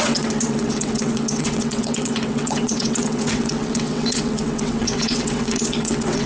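Corn on the cob frying in oil in a skillet, the oil crackling and popping in scattered small pops, over a steady low hum.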